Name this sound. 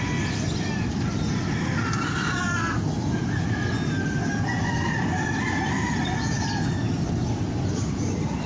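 rooster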